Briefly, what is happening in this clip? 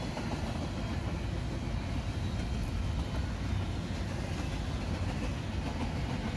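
A freight train of empty intermodal well cars rolling past: steel wheels running steadily on the rails.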